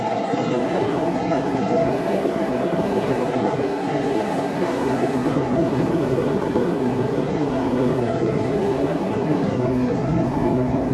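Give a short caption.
Shuttle boat's engines running steadily under way, a constant drone with several held tones over the rush of water and wind.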